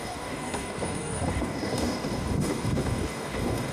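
Mack MRU rear-loader garbage truck's diesel engine running at a standstill, a steady low rumble with a faint steady whine over it.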